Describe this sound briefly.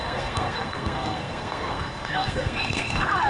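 People talking and calling out around an outdoor sand volleyball game.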